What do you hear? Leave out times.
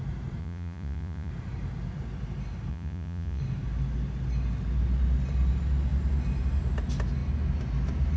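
Low rumble of a Sounder commuter train's EMD F59PHI diesel locomotive, heard from inside a car cabin.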